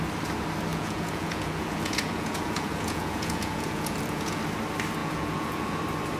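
Steady low hum of kitchen equipment, with faint scattered clicks and rustles of a plastic piping bag being handled.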